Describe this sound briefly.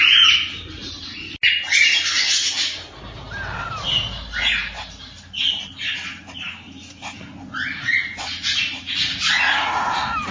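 Cockatiel chicks in a nest box calling, short repeated calls that come in irregular bunches.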